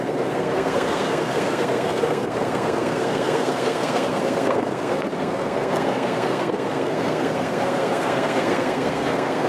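Open wooden motorboat under way: a steady engine hum mixed with the rush of water and wind buffeting the microphone.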